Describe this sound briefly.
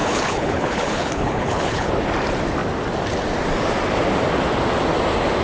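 Ocean surf breaking and washing up a sand beach in a steady rush, with wind buffeting the microphone.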